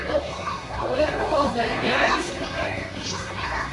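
Young children's high voices talking and calling out.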